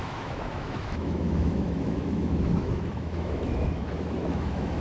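Wind buffeting the microphone over sea water washing against jetty rocks, joined about a second in by a steady low hum of a boat engine.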